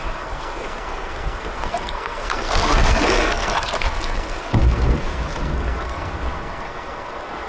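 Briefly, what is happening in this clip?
River water rushing past a canoe's hull as it is paddled down a shallow river.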